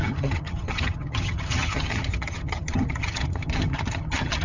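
Irregular light clicks and plastic rattles, with crinkling of the door's plastic sheet, as a car's interior door handle is worked back into its hole in the door.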